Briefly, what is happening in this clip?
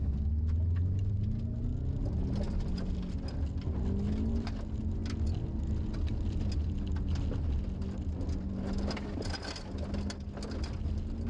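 Inside the cabin of a 2002 Subaru WRX driven hard on a gravel rallycross course. The turbocharged flat-four engine drones, its pitch rising and falling with the throttle, while loose gravel rattles constantly against the underbody and wheel wells.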